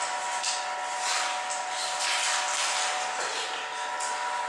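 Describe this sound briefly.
Room tone in a pause of speech: a steady faint hum over hiss, with a few soft rustles.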